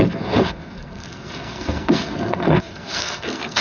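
Camp cooking gear being handled and set down on a truck tailgate: about six short separate knocks and clatters, with quiet in between.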